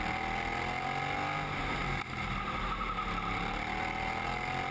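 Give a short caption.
Racing lawnmower engine under full race load, heard from on board.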